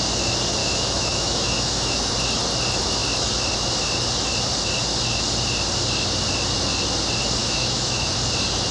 Soundscapes > Nature
Captured on 8-12-25 during a hot summer night.